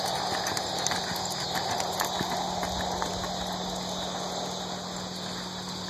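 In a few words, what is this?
horse hooves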